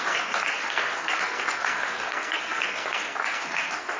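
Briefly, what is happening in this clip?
Audience applauding.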